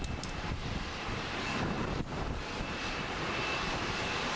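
Jet engines of a taxiing regional jet, a steady rumble with a faint high whine running through it.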